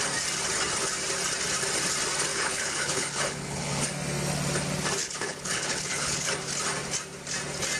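Excavator-mounted hydraulic drum cutter grinding into a concrete wall: a steady, loud, harsh grinding over a low hum. It drops out abruptly for an instant twice, near the start and near the end.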